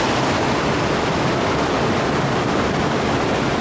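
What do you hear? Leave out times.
Small mountain creek waterfall, water rushing and splashing over rocks into a pool as a steady hiss.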